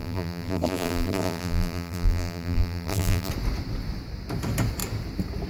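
Scattered clicks and knocks of pliers and a metal hose clamp against a garbage disposal's drain inlet as a ribbed plastic dishwasher drain hose is worked onto it; the sharpest come about a second in and about three seconds in.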